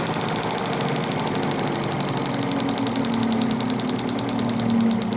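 CR-Kromrey converter's counter-rotating rotors spinning on their drive motor: a steady mechanical hum with a rapid, even pulsing, its pitch sinking slightly as the RPM is turned down.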